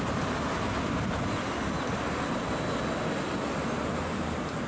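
Steady wind on the microphone: a low rumbling hiss that wavers slightly, with no separate events.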